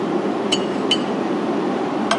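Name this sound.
spoon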